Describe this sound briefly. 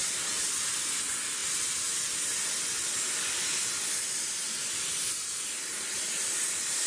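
Sauber Brilliance steam cleaner jetting steam in a steady, unbroken hiss.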